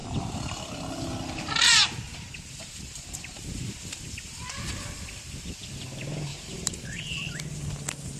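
African elephants calling in the excited commotion that follows a mating: one loud, short trumpet about one and a half seconds in, among lower rumbling calls from the herd.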